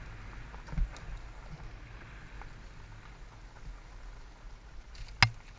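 Haibike Sduro FullFat Six mountain bike riding fast down a dirt trail: tyre noise and frame rattle under a steady low rumble of wind on the camera microphone. A dull thump about a second in, and a sharp knock near the end, the loudest sound.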